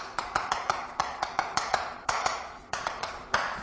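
Chalk on a chalkboard as a word is written: a quick, uneven run of sharp taps with short scratches between them.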